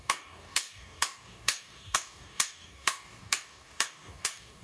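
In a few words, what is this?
sledgehammer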